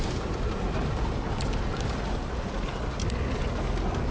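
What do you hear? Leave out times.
An off-road vehicle driving over a rough dirt trail, heard from inside the cab: a steady low engine and tyre rumble with frequent small rattles and knocks from the bumpy ground.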